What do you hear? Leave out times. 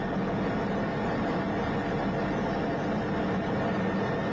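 Steady engine and rotor drone heard from inside a helicopter cabin.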